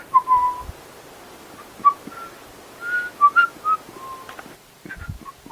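Someone whistling a short tune: a string of short notes at around the same pitch, with upward slides into some of them and a couple of held notes, over a faint hiss.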